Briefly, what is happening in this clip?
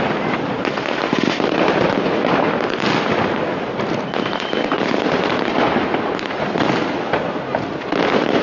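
Fireworks display.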